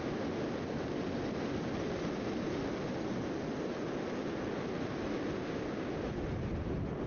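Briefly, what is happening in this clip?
Ocean surf breaking and washing on a sandy beach, a steady rushing noise, with wind buffeting the microphone in an uneven low rumble.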